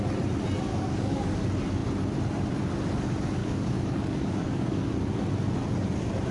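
Ro-ro ferry's engines running with a steady low rumble, its propeller wash churning muddy water alongside the hull.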